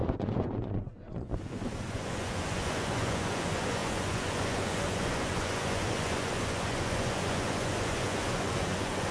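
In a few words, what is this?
wind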